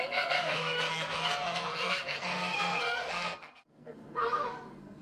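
Swan geese honking, several loud calls overlapping from more than one bird. They stop sharply about three seconds in, and a few more honks follow near the end.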